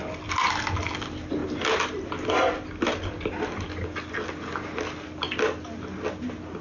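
Chicken being eaten by hand: chewing and meat being pulled off the bones, with a few short sharp clicks and knocks, the loudest just under half a second in. A faint steady hum runs underneath.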